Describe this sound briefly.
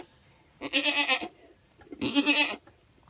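Goat bleating.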